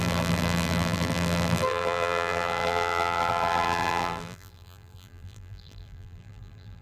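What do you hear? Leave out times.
Diesel freight locomotive sounding its air horn at a grade crossing.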